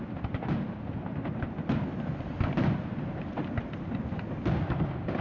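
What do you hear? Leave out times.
Aerial fireworks shells launching and bursting in rapid succession: a continuous run of booms and crackles with no real pause.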